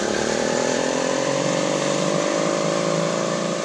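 80cc two-stroke motorized bicycle engine, fitted with a boost bottle, running steadily as the bike rides off under power.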